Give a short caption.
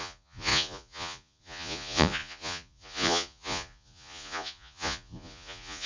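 Hands squishing, stretching and poking a clear slime mixed with clay, giving irregular runs of sharp crackling pops and clicks with brief pauses between them.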